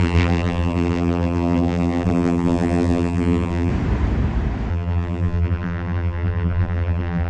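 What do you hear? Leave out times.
Jet airliner engines.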